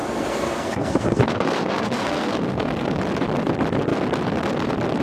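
Wind buffeting the microphone on the open deck of a moving cruise boat, over the boat's steady running noise and the rush of water, with a few stronger gusts about a second in.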